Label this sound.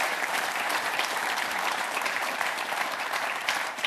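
applause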